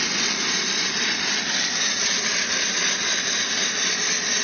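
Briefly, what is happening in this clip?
5-inch gauge live-steam locomotive on a rolling road, being steamed up: a steady, loud rush of escaping steam.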